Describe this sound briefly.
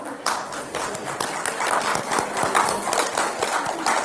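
Scattered audience applause, faint and uneven.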